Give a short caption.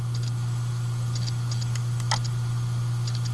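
Steady low electrical hum.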